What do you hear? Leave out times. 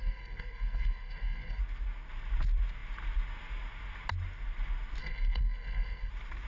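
Mountain bike running down a rough dirt forest trail: a low, uneven rumble from the tyres and wind on the microphone, broken by sharp knocks and rattles of the bike hitting roots and rocks.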